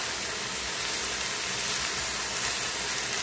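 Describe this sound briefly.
Cabbage, carrots and mushrooms sizzling steadily in a hot stainless steel pan as they are stir-fried and turned with tongs, over a low steady hum.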